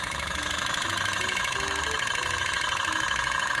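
Pop-pop steam engine of a tin toy Titanic running steadily, a fast, even putt-putt. The engine is warmed up, with its boiler at full pressure, and is purring as it drives the boat along.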